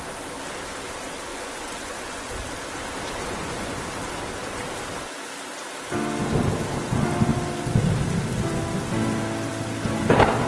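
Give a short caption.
Heavy rain hissing steadily with rolling thunder rumbling again and again through it.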